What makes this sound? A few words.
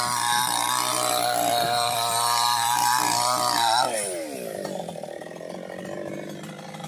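chainsaw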